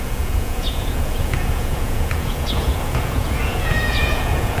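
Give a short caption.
Low rumble of a Toei 9000 series electric tram moving off slowly in the distance.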